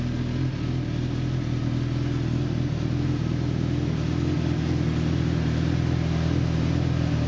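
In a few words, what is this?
motorcycle engine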